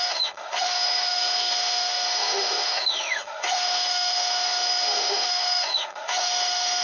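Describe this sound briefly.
A handheld power drill runs in short repeated bursts, about ten in all.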